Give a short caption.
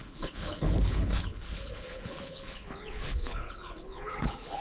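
Chickens clucking in the background.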